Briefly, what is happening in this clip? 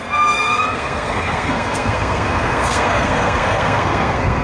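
UK level crossing road-warning alarm sounding without a break, a repeating high two-tone warble, as the lights flash and the barriers come down.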